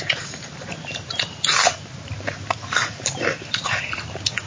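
People eating close to the microphone: crunching and chewing mouthfuls of food, with scattered short clicks and a louder crunch just under two seconds in.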